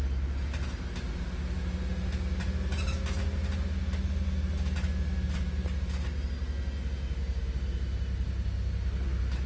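Wright Gemini DAF DB250 double-decker diesel bus heard from inside the saloon while on the move: a steady low drone from the engine and drivetrain. A held engine note sits on top of the drone for a few seconds and fades out a little past the middle. A few sharp clicks come in between.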